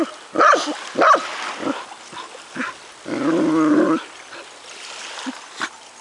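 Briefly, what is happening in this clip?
A potcake dog barking and yipping in quick bunches of short calls.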